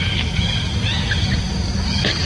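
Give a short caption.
Outdoor ambience of insects calling in high, pulsing bands.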